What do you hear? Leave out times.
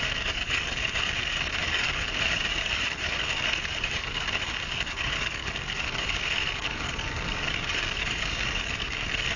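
A bass boat running at speed under its Mercury 150 OptiMax outboard: a steady, loud rush of wind and water with the engine's drone underneath.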